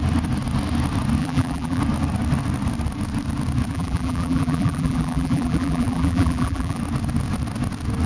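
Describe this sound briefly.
Steady low rumble inside a long-distance express coach travelling at highway speed: engine and road noise heard through the cabin.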